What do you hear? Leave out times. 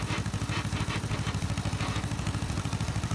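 A John Deere M tractor's vertical two-cylinder engine running steadily while the tractor drives along, its even firing pulses close to the microphone.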